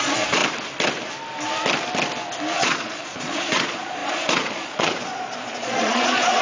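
Car doing a burnout: engine held at high revs with its rear tyres spinning on the tarmac, and sharp pops about twice a second that stop near the end.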